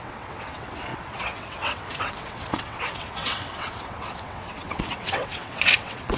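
A bulldog playing, its dog sounds mixed with irregular scuffing and crackling of paws in dry leaves as it chases the ball, with a louder scuffle about five and a half seconds in.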